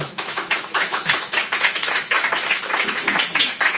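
Audience applauding: many hands clapping in a quick, irregular patter after a spoken "thank you".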